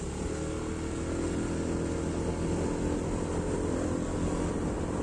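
Motorcycle engine running while riding, heard from the rider's seat, picking up slightly in pitch and loudness about half a second in, over steady road rumble.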